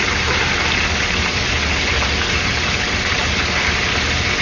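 Flour-coated shrimp deep-frying in hot oil: a steady sizzle.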